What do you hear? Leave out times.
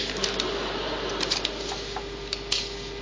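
A cat batting and scrabbling at a paper receipt on a hardwood floor: quick, irregular clicks and crinkles of paper and claws, over a faint steady hum.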